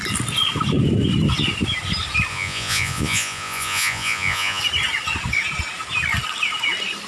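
Small birds chirping and twittering throughout, many short high calls overlapping. A loud low rumble on the microphone about a second in, with a few softer low knocks after it.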